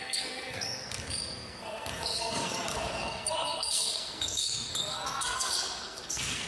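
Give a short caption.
Basketball game in an echoing sports hall: the ball bouncing on the hardwood floor, with players' voices calling out and short high squeaks from sneakers.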